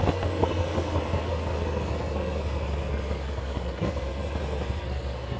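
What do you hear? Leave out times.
Yamaha R1's crossplane inline-four engine with a one-off custom exhaust running at low revs while the bike slows in traffic, a steady low engine drone under road and wind noise.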